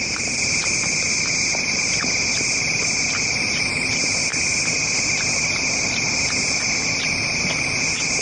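Steady night chorus of crickets, a continuous high trill, with scattered faint clicks.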